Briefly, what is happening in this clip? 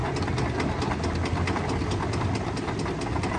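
Old diesel tractor engine running steadily with a regular, even knocking beat, driving a belt-powered apple mill from its pulley.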